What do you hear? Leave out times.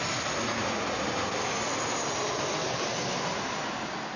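Boeing 737-900ER jet airliner on landing approach.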